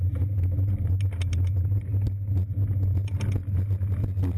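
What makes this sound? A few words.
bicycle ride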